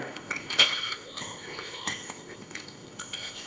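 Forks clicking against dinner plates as food is picked up: a handful of sharp, irregular clinks.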